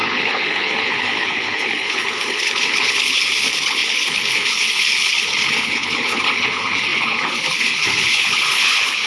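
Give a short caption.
Diesel engine of a Terex backhoe loader running and revving as the machine drives and lifts a bucketful of stone ballast. The engine rises and falls several times.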